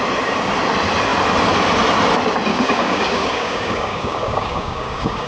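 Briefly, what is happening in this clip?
Express train coaches rushing past at speed, their wheels clattering over the rails.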